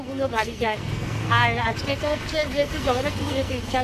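A woman talking, with a low steady vehicle engine hum coming in about a second in and running under her voice.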